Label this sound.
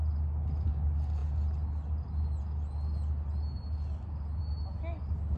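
wind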